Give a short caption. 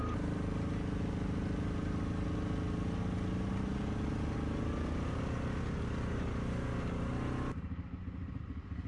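ATV (four-wheeler) engines running under way, the sound changing abruptly several times.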